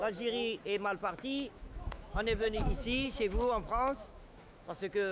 Rue du Marché des Capucins, Marseille, France - Marché de Noailles - Marseille
Marseille
Marché de Noailles, un après midi du mois d'août.
ZOO H3VR
France métropolitaine, France, 25 August 2020, 16:30